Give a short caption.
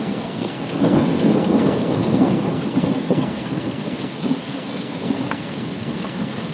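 Heavy rain falling steadily through a thunderstorm, with rolls of thunder rumbling under it.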